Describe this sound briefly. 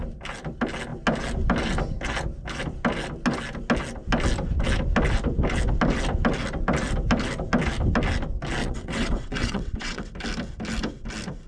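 Hand ratchet clicking in rapid runs as bolts are turned in on a tractor's fan shroud.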